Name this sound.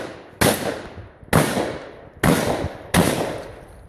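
shotgun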